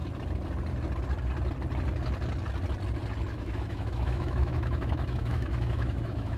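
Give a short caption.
Triple Mercury Racing 1350 inboard engines of a Fountain 47 Lightning running together at low speed: a steady deep rumble that swells and eases slightly now and then.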